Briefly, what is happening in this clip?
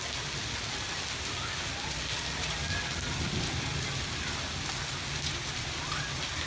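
Hailstorm: heavy rain mixed with hail pelting a paved street and a concrete parapet, a steady hiss with frequent sharp ticks of stones striking.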